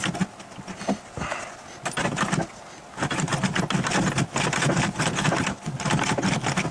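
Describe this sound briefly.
Vintage domestic sewing machine stitching through leather.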